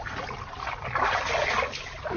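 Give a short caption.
Hands rummaging through a fabric bag for a bandage: scattered rustles and small clicks, with water lapping softly.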